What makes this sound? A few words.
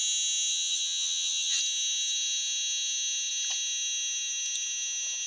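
paint sprayer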